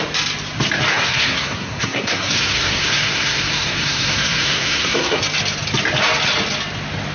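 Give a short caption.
Hardware counting and packing machine running: its vibratory bowl feeders hum steadily while metal parts such as screws and nails rattle through the bowls and chutes.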